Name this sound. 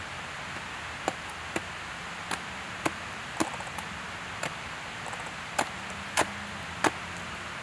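mushroom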